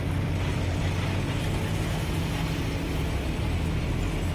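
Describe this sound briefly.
A heavy engine runs steadily with a low rumble, amid general traffic noise.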